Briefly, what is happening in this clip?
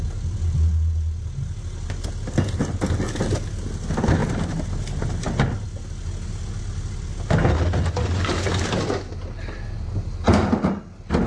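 Rear-loader garbage truck engine running with a steady low rumble.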